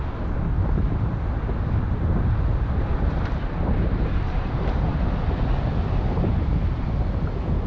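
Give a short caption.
Steady wind buffeting the microphone, a dense low rumble.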